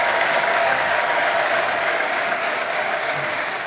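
A large congregation applauding, the clapping slowly dying down toward the end.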